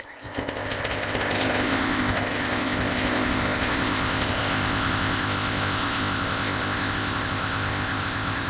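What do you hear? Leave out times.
Small engine, a lawn mower's, starting.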